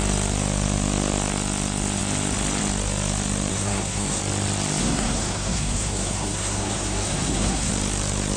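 Steady low hum with hiss from analogue video-tape playback; the picture shows heavy tracking noise.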